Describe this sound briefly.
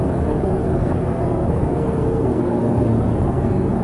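A 2009 New Flyer DE40LF diesel-electric hybrid bus running, heard from inside the passenger cabin: its Cummins ISL diesel engine and Allison EP 40 hybrid drive as the bus moves through traffic. A whine rises in pitch and later falls again.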